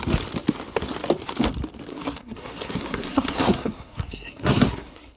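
Household junk being rummaged through by hand in a plastic tote: plastic crinkling, with irregular rustles, light knocks and clatters as items are shifted.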